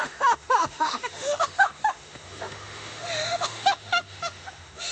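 Several people shouting and shrieking excitedly in short, rising and falling yells, with a low steady hum underneath.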